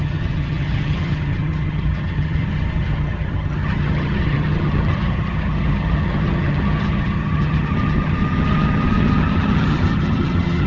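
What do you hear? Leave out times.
Motorcycle running at a steady cruising speed, heard from the moving bike: a steady engine note under a dense low rumble.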